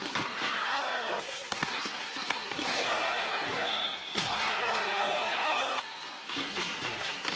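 Several voices shouting over one another on a futsal court in a sports hall, with the thuds of the ball being kicked and bouncing on the hard floor.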